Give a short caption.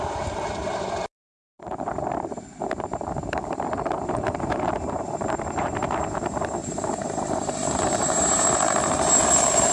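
PZL Mi-2 helicopter's twin turboshaft engines and rotor running steadily in flight.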